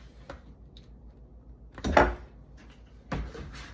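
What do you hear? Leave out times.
Kitchen handling noises: a handful of scattered knocks and clunks as things are picked up and set down.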